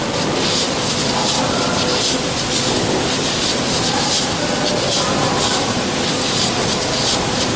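Crochet hook and wool yarn rustling softly as stitches are worked, a light scratch every half second to a second over a low steady hiss.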